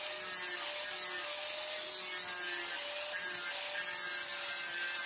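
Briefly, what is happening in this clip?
Handheld electric angle grinder with an abrasive disc grinding and sanding a block of dark hardwood, running without a break. The motor's whine wavers slightly up and down as the disc is pressed into and eased off the wood, over a steady hiss of abrasion.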